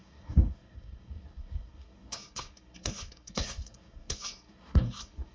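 Vegetable peeler scraping strips of skin off a firm butternut squash: a run of short, irregular strokes. There are two dull knocks, about half a second in and near the end, from the squash against the plastic cutting board.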